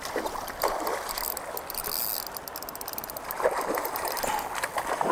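A hooked coho salmon splashing at the surface of the river as it is played in, in irregular bursts, over the steady rush of fast river water.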